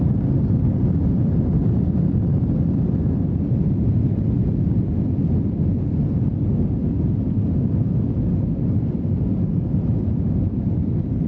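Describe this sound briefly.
Steady cabin noise inside an Airbus A321 over the wing as it taxis: a low, even engine drone and ground rumble with no clear change in pitch.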